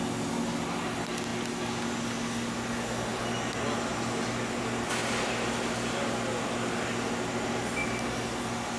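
A steady low electrical hum, with a brief rush of noise a little past halfway.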